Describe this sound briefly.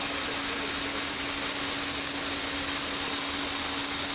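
Small electric motor driving plastic gears in a motorized Lego Technic rotating stand, making a steady whirring hum with a constant low tone.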